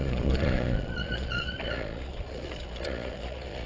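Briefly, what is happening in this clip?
Riding noise from a camera on a cyclocross bike: wind on the microphone and the rumble and rattle of the bike over rough dirt and leaves.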